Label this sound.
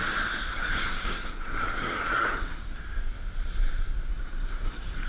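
snowboard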